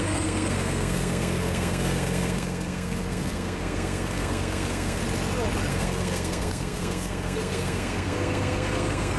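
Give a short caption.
Inside an Optare Versa single-deck bus on the move: steady low engine rumble and road noise.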